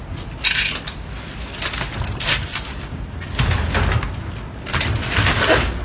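Small metallic clinks and rattles from handling wire lattice panels and hand tools, in a few short separate clatters, the longest and loudest about four and a half to five and a half seconds in.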